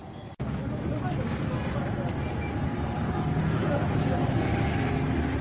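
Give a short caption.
Roadside traffic noise with people's voices in the background.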